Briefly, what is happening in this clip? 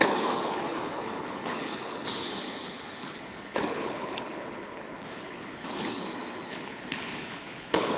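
Tennis rally: a run of sharp racket hits and ball bounces at an irregular pace, each echoing around a large sports hall, with short high squeaks among them.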